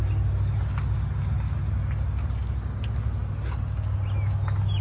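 A steady low hum, with a few faint bird chirps and light clicks near the end.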